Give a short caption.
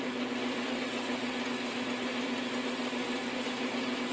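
South Bend 9-inch lathe running steadily under a cut as the tool turns down an aluminum pulley: a steady motor and belt hum with the hiss of cutting.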